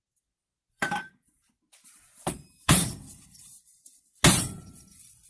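Four sharp metal blows, each with a short ringing tail, the last two the loudest, struck on the stock exhaust canister of a 2007 Honda CRF250R to bash the old end cap loose once its rivets are drilled out.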